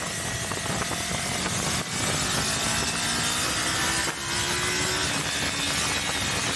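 Yamaha sport motorcycle engine running at speed through a corner, its note rising slowly, under heavy wind rush on the onboard microphone.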